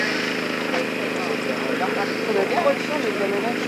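Many racing quads idling together on the start line, a steady engine drone, with faint voices over it.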